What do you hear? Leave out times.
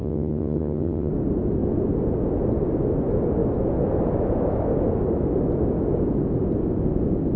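Steady low rushing noise like strong wind or air streaming past, even and without any tone.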